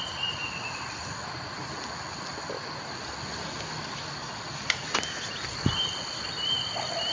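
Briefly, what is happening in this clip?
Outdoor insect ambience: a steady high insect drone, with short falling chirps in groups of three that come back a few times.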